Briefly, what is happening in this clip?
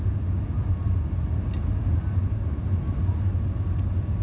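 Steady low rumble inside the passenger cabin of the Shanghai maglev train running at speed.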